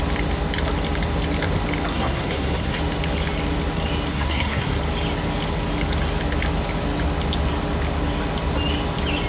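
Small drive motor of a PLC-controlled chicken waterer slowly tipping its water container, running with a steady low hum and a faint pulsing tone. Faint bird chirps near the end.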